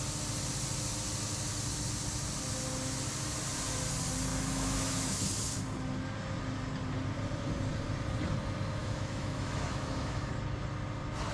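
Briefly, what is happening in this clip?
CAT 335 Next Gen excavator's diesel engine running steadily under working load with hydraulic whine, during backfilling.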